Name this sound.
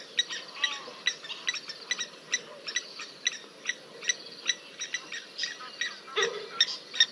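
animal calls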